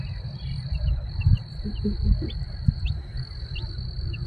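Baby chicks peeping in short, scattered downward chirps, over a steady high-pitched tone and a low rumble.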